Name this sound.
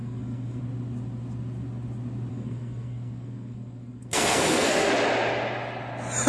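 gunshot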